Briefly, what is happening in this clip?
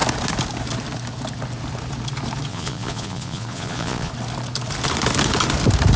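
A flock of feral rock pigeons cooing and jostling as they feed.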